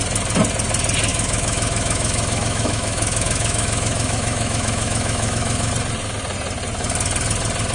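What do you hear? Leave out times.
John Deere 5105 tractor's three-cylinder diesel engine running steadily under light load.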